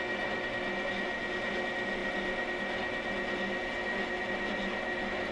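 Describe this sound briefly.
Metal lathe running steadily with a Jaguar V-12 cylinder liner spinning in its chuck, its motor and gearing giving a steady whine.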